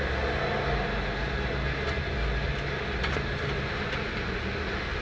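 Mercedes-Benz 2.0 turbo engine idling with the car stopped, heard from inside the cabin as a steady low hum. Faint voices come in near the end.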